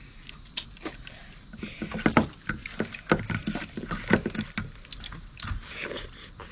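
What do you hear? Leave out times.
People eating rice and chicken curry: close chewing and biting, with many irregular clicks and knocks.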